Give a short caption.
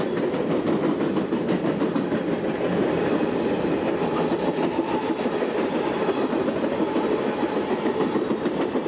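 A CN manifest freight train's cars, tank cars, covered hoppers and gondolas, rolling past steadily, their steel wheels clattering over the rails.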